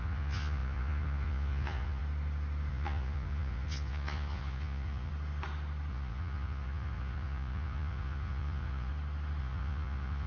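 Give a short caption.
An engine idling steadily with a low hum.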